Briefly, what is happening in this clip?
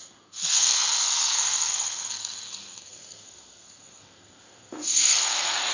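Rose cookie batter sizzling in hot oil as the batter-coated metal mould is lowered in.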